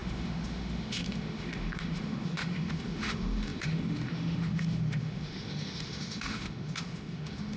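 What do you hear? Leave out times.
Small hard plastic parts clicking and tapping as a salvaged vibration motor and a black plastic housing are handled and pushed together: about ten separate sharp clicks.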